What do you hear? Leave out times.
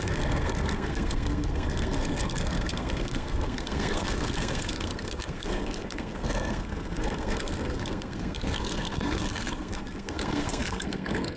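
Joyor Y6S electric scooter ridden over a rough dirt forest track: a steady rumble of tyres and frame with a faint motor hum, broken by frequent knocks and rattles over bumps.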